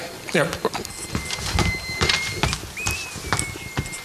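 Footsteps on a hard floor: irregular knocks a few times a second. A faint, steady high-pitched tone starts about a second in.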